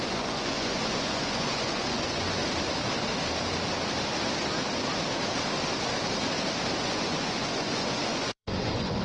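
Swollen, muddy river in spring flood rushing over rocks, a steady loud rush of water. It cuts out for an instant near the end, then resumes.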